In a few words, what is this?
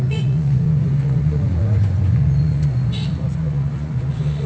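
car engine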